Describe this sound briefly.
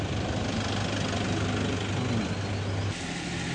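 Bus engine running under load, a steady drone that shifts in pitch as the engine speed changes.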